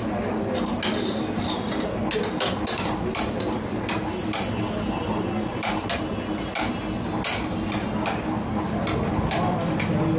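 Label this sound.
metal hardware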